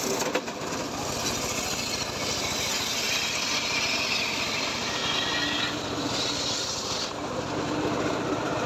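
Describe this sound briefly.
Homemade engine-driven circular saw bench ripping a teak log.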